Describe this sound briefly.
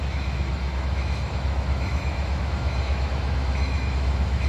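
Approaching Union Pacific freight train led by an EMD SD70M diesel locomotive.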